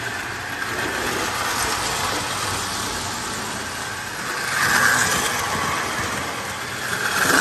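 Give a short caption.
Vintage O gauge electric toy train, a steam-type locomotive pulling a tender and two passenger cars, running on three-rail tubular track with a steady motor-and-wheel rumble.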